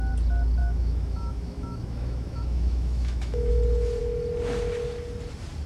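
Mobile phone keypad dialing tones, a quick run of short touch-tone beeps, followed about three and a half seconds in by one ringback tone lasting about two seconds as the call rings through.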